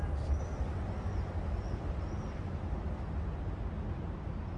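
Outdoor park ambience: a steady low rumble with a few short, high bird chirps in the first couple of seconds.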